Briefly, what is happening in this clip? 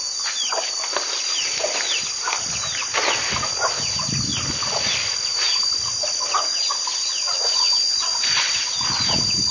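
Chickens calling, many short falling chirps, over a steady high insect buzz.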